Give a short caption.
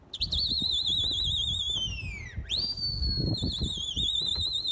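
A pigeon flyer whistling at his flock in the air.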